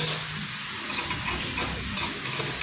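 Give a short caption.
Small metal parts of a sewing machine thread stand clinking and rattling as the rods, washers and nuts are handled and screwed together.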